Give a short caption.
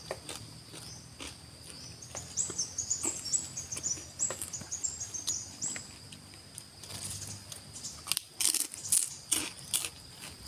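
Close-up chewing of raw red chili, greens and rice eaten by hand.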